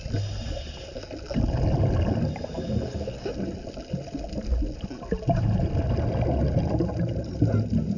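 Underwater recording: a loud, gurgling low rumble of scuba exhaust bubbles, swelling about one and a half seconds in, with faint high whistles of Hawaiian spinner dolphins gliding above it.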